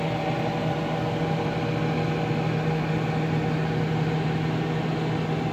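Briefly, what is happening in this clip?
Steady mechanical hum with a few fixed low tones, and two light clicks.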